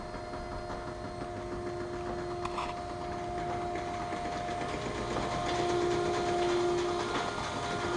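Large hangar door being raised, its drive motor running with a steady hum over a low rumble, growing louder and stopping at the end.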